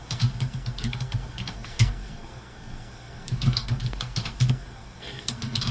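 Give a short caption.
Typing on a computer keyboard: a rapid, irregular run of keystrokes over a steady low hum.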